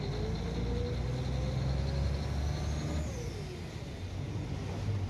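Boat engine running with a steady low rumble, over water rushing past the hull. A higher engine tone climbs slowly and then falls away about three seconds in.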